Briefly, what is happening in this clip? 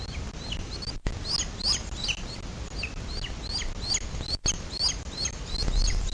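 Booted eagle chick giving thin, high-pitched begging calls, short chirps in quick runs.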